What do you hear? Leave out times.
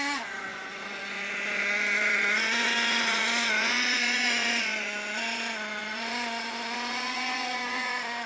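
Hot Bodies Lightning GT radio-controlled car's small nitro engine running, its pitch rising and falling again and again with the throttle.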